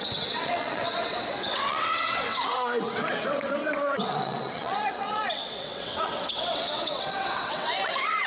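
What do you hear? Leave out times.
Game sounds of basketball in a large gymnasium: a ball bouncing repeatedly on the court, with players and spectators calling out and an echo of the hall.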